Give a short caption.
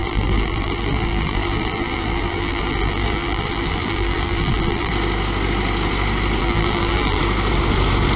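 Mahindra Yuvo Tech Plus 575 DI tractor's diesel engine running steadily.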